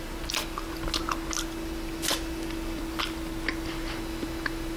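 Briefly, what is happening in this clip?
Close-miked eating of cherry jubilee ice cream with a small plastic spoon: scattered sharp mouth clicks, smacks and spoon taps, over a steady electrical hum.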